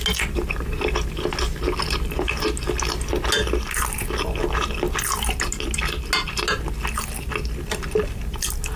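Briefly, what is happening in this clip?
Close-miked wet handling of shrimp in butter sauce: gloved fingers squishing, peeling and dripping sauce-soaked shrimp, a metal spoon clinking and scraping in a glass baking dish, and some chewing. The sound is a dense run of short clicks and splats.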